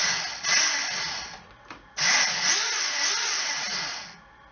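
The four brushed motors and plastic gears of a Syma X8C quadcopter, propellers off, running in bursts with short pauses between, their pitch rising and falling with the throttle. The motors are being driven by a newly fitted main flight-controller board under test.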